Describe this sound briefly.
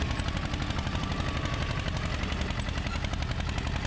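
Mahindra Airflow tractor's diesel engine running under load as it pulls a nine-tine cultivator through the soil, with a rapid, even exhaust beat.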